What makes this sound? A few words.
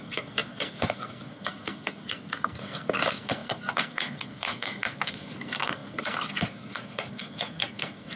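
ink pad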